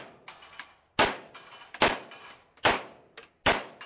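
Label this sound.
pistol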